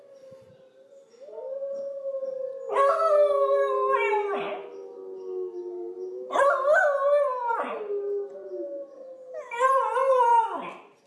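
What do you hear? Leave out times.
A Pembroke Welsh Corgi puppy howling along with recorded wolf howls from a computer: long, steady wolf howls underneath and four loud, wavering howls rising over them.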